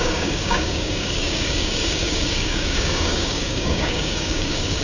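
Minced garlic sizzling steadily in hot melted butter in a saucepan as it starts to brown.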